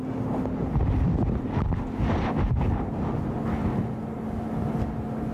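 Steady low rumble and a low electrical hum picked up by the classroom microphone, with faint, indistinct answers from class members speaking off-microphone.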